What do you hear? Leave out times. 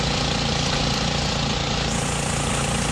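Motor vehicle's engine running steadily, heard from on board while moving, with road and wind noise.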